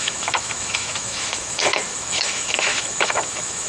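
Glossy pages of a paper brochure being flipped through by hand: an irregular run of sharp page slaps and rustles, the loudest a quick cluster a little under two seconds in.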